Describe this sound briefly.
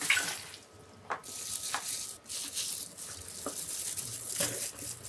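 Wet, squishy rustling of seasoned young radish greens being mixed and packed by gloved hand in plastic containers, with scattered small clicks.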